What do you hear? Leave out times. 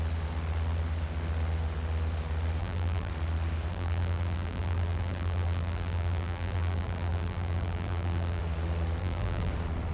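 Multirotor drone's motors and propellers humming steadily, heard from on board.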